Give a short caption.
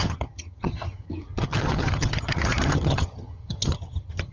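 Close-up eating sounds: a person chewing and crunching fried fish and rice eaten by hand.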